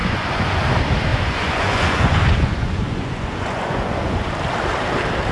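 Wind buffeting the microphone over a steady wash of surf, swelling briefly about one and a half seconds in.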